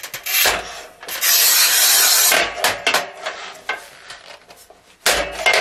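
DLT HIT-LINE manual tile cutter scoring a tile: the scoring wheel scrapes along the glaze in one steady scratching run of about a second. Near the end comes a sudden sharp crack with a low thump as the tile is snapped along the score, followed by quick clicks and rattles of the cutter.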